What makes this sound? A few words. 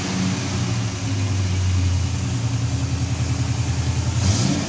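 car engine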